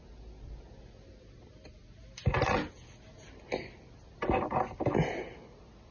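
Hands handling a knitted cotton cardigan: a few short rustles and scrapes, starting about two seconds in, the first one the loudest.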